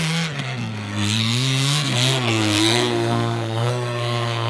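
Off-road motorcycle engine revving hard as the bike climbs a steep dirt slope. Its pitch dips, then rises and wavers with the throttle, then holds high and steady.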